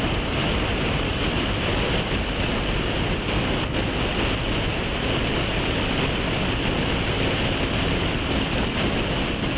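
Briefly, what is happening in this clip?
Steady, loud wind rush over the microphone of a Bajaj Pulsar NS200 motorcycle riding at highway speed, about 80 to 95 km/h, mixed with the bike's single-cylinder engine and tyre noise.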